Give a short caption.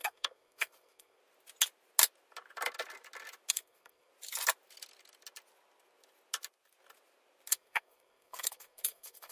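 Small metal parts and hand tools clinking and tapping in irregular sharp clicks as a machine is taken apart by hand.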